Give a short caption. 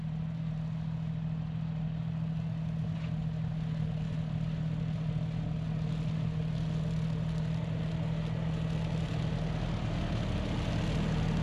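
John Deere 5075E tractor's diesel engine running steadily while pulling an E12 flex-wing rotary mower through pasture.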